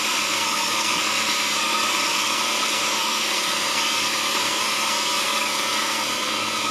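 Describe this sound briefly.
Diesel engine driving a band sawmill, running steadily at a constant speed, while the band saw blade runs through blocks of hard acacia wood fed by hand.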